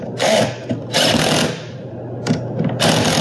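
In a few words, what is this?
impact driver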